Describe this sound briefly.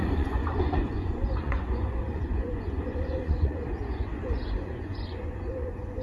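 A pigeon cooing over and over, with small birds chirping higher up, over a low rumble that slowly fades as the freight train draws away.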